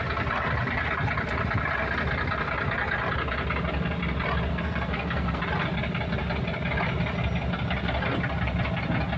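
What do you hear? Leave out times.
Boat's diesel engine running steadily: a low, even rumble with a fast knock.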